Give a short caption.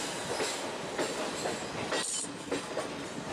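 Passenger train coaches running on a curving mountain line, heard from an open coach door: a steady rumble of wheels on the rails with repeated clicks over the rail joints, and wheels squealing on the curves.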